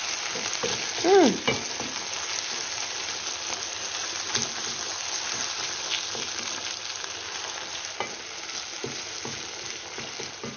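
Chopped onions and green vegetables sizzling as they fry in oil in a stainless steel pan, stirred with a wooden spoon that scrapes and taps against the pan, more busily near the end. A brief rising-and-falling tone sounds about one and a half seconds in.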